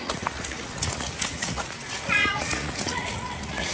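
A chicken gives one short call, stepping down in pitch, about halfway through, over faint scattered clicks and scuffs.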